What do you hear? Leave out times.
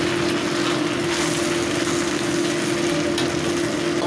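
Flat noodles, vegetables and shredded chicken sizzling in a wok while a metal spatula stirs and scrapes through them.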